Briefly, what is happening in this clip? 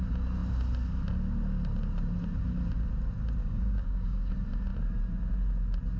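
Off-road vehicle engine running steadily while driving slowly along a rutted, muddy trail: a deep, unbroken drone.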